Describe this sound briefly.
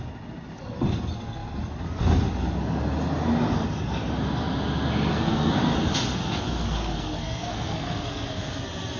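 McNeilus automated side-loader garbage truck working the street: its diesel engine runs and revs with a wavering whine, air brakes hiss, and there are several sharp knocks, the loudest late on.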